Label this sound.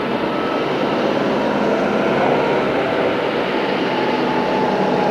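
tractor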